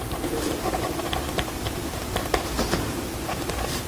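Pen scratching on a small paper tracker card as a box is colored in, a string of faint quick strokes and ticks.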